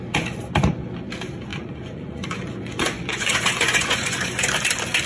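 Plastic shaker bottle being shaken to mix pre-workout powder with water: a fast, uneven run of rattling knocks starting about three seconds in. Two sharp clicks come before it as the lid is handled.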